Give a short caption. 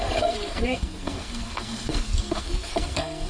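Ginger-garlic paste and green chillies frying with whole spices in hot oil in a large metal pot, a loud steady sizzle.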